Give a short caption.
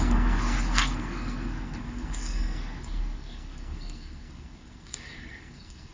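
Water pouring from a plastic watering can's spout onto seedling trays of wet potting soil.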